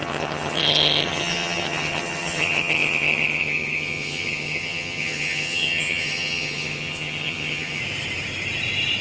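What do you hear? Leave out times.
A stream's water flowing as a steady rush.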